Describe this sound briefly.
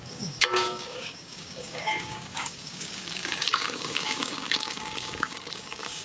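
A perforated metal skimmer scooping boiled vegetables out of a large aluminium pot of hot water, with water splashing and draining back into the pot and the skimmer scraping against the metal.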